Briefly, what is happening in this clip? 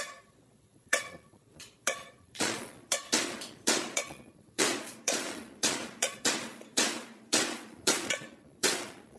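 Hammer striking metal, each blow with a short ringing tone.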